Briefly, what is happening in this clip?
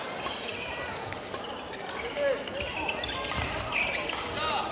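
Badminton doubles play in a large hall: repeated sharp racket hits on the shuttlecock and footwork on the court floor, mixed with the voices of players and people around the courts.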